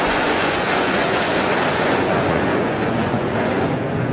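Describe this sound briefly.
Jet noise from a low formation flyover by the Blue Angels and Thunderbirds military jet teams.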